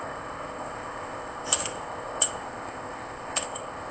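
Three light clinks of a metal spoon against a small ceramic bowl while saffron colour is spooned out, over a faint steady hum.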